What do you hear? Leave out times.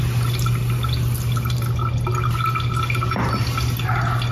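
Water dripping and running into a stainless steel kitchen sink as a freshly watered potted plant drains, over a low steady hum.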